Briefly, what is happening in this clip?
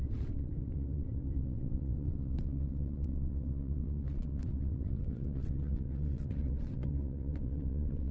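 Steady engine and road rumble inside a moving car's cabin, with a few light clicks here and there.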